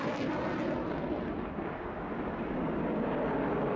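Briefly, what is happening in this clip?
F-16 fighter jet engine running at high power through a tight display turn, a loud crackling rumble with its afterburner lit.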